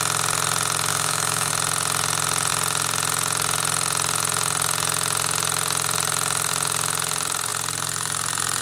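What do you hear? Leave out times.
PM Research Peanut Rider Stirling engine running steadily on its first run, an even, unchanging mechanical running sound of the flywheel and pistons.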